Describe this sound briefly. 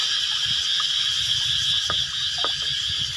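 Steady high-pitched insect chorus, with scattered short chirps and clicks over it.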